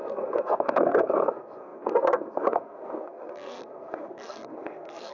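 Sharp scraping and rustling handling noises close to the microphone, in two clusters about a second and about one and a half seconds in, over a steady rush of flowing river water. A faint high chirp repeats about twice a second.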